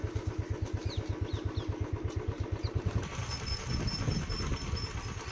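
An engine idling nearby, a rapid, even low thudding that holds steady throughout.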